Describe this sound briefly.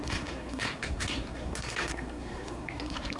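Irregular sharp clicks and clinks, like dry pet food and bowls knocking against ceramic, as cats eat and move about on a wooden floor, over a faint steady hum.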